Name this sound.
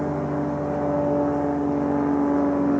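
engine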